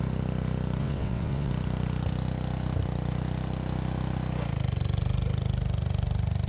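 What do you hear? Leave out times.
Engine of a 1960 Snow Bird walk-behind snowblower running steadily.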